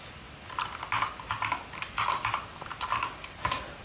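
About a dozen faint key clicks in quick, uneven runs, starting about a second in: keys being pressed, in keeping with a sum being entered on a calculator or keypad.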